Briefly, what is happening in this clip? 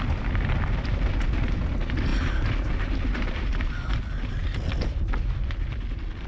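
Wind buffeting the microphone of a handlebar-mounted GoPro on a mountain bike riding downhill, a steady heavy rumble with many sharp ticks and rattles from the bike on the trail.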